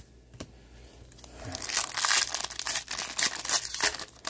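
Foil wrapper of an Upper Deck hockey card pack being torn open and crinkled by hand. The crackling starts about two seconds in and is loudest then.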